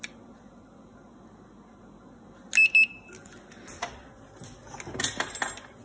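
Handheld infrared thermometer giving two short high beeps about three seconds in as a temperature reading is taken. A few clicks and rustling of handling follow.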